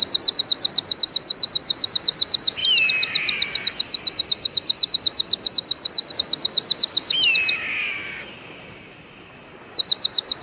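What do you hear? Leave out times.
Eagle giving about eight separate whistled calls, each sliding sharply downward in pitch. Under them runs a fast, even, high-pitched pulsing trill.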